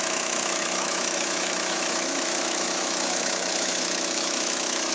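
An engine running steadily at a constant speed, with an even hiss over it.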